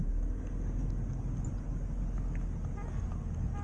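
Boat engine running steadily, with water and wind noise.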